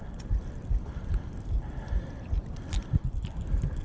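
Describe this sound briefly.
Wind buffeting the microphone in uneven low gusts, over the wash of river water along the bank, with a few sharp clicks.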